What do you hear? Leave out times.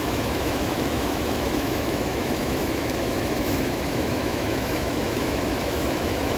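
Fast-flowing mountain creek rushing over rocks: a steady, even roar of water that does not let up.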